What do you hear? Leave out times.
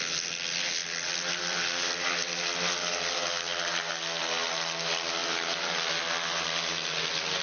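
Solo sand-track racing motorcycles running hard around the oval, their single-cylinder engines making a loud, high, buzzing note that rises and fades as they pass.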